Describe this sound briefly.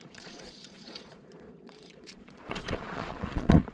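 Fly reel's click-and-pawl drag ratcheting as line is reeled in and given while a cutthroat trout is played on the reel.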